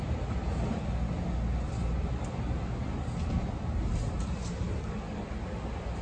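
Interior running noise of a CTA 5000-series rapid-transit railcar in motion: a steady low rumble from the wheels on the rails and the running gear, with a few faint high clicks.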